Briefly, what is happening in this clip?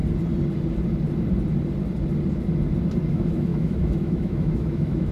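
Boeing 737-800's CFM56 turbofan engines heard from inside the cabin.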